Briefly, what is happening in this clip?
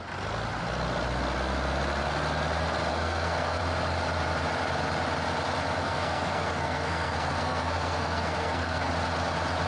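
Diesel engines of a Belarus 510 and a Massey Ferguson 375 tractor idling.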